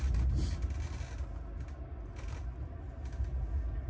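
Passenger train running along the track, heard from inside the carriage: a steady low rumble with scattered rattles and knocks, swelling louder about half a second in.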